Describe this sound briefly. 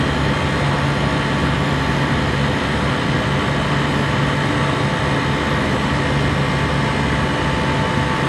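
A compressor running steadily: an even mechanical hum and hiss with a strong low drone and a few faint steady higher tones.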